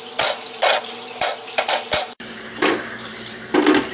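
Light plastic clicks and taps, about a dozen short hits spread unevenly, as plastic pod baskets and seed pods are handled and set into the holes of a hydroponic garden's plastic grow deck.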